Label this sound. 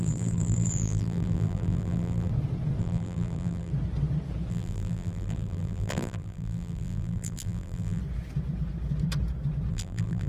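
aircraft engine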